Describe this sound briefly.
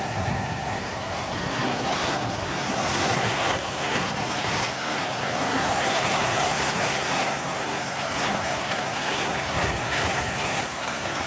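Fountain water jets spraying upward and splashing back into a shallow pool: a steady hiss and wash of falling water.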